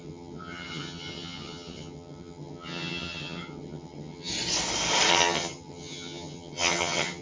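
A person slurping instant cup noodles: one long, loud slurp about halfway through, then two shorter slurps near the end.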